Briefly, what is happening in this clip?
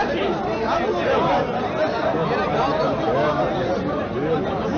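Crowd of spectators chattering, many voices overlapping at a steady level in a large hall.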